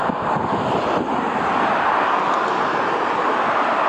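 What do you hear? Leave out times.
Road traffic.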